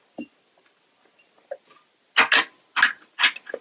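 Socket ratchet wrench clicking as bolts on a treadmill motor mount are tightened: a run of sharp, uneven clicks starting about two seconds in and lasting a second and a half.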